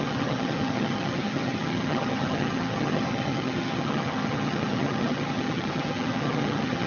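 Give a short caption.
1972 Weiler Matador SV metal lathe running with a steady hum, spinning the workpiece while a drill bit in the tailstock chuck is fed in to drill the bore.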